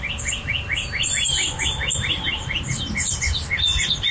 Mid Atlantic US Spring Birds
Variety of East Coast US birds recorded in Spring. Birds at various distances from the mic and a variety of species.
Birds, Birdsong, Environment, Morning, nature